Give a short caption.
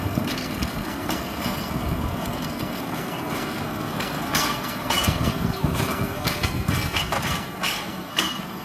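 Narrow-gauge electric tram running on its track: a steady rumble.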